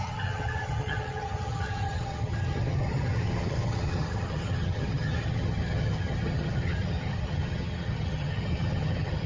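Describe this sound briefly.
Diesel freight train passing close by.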